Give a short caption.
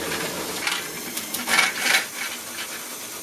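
Lego Technic passing mechanism and plastic Lego wagons running on Lego track: a steady whirr of plastic gears and wheels with frequent clicks and clatters of plastic parts.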